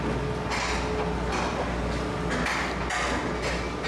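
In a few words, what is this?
metal tools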